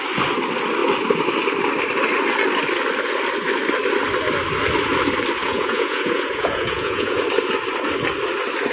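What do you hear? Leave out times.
Tube well's pump outlet gushing a steady stream of water into a concrete bathing tank.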